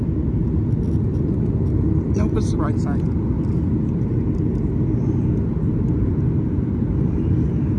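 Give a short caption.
Steady, loud rumble of a Southwest Boeing 737's jet engines and rushing air heard inside the passenger cabin as the plane climbs out after takeoff.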